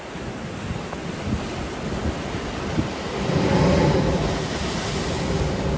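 Ocean surf washing over lava rock. About halfway through, the Spouting Horn blowhole erupts with a swelling rush of spray and air, loudest around three and a half seconds in, then eases back to churning, foaming water.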